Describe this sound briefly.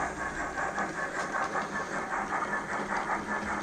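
OO gauge model steam locomotive and coach running steadily along the track, a continuous mechanical running noise that pulses quickly and evenly.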